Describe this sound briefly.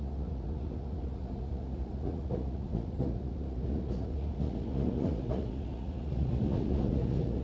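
Interior running sound of a Tokyo Metro 05 series train at speed: a steady low rumble and hum from the wheels and motors.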